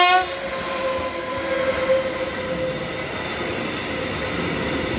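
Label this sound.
freight train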